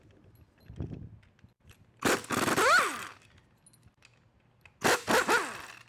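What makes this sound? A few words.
impact wrench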